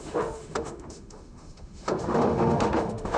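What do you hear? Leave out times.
A tractor side panel being worked loose and pulled off: a few light knocks.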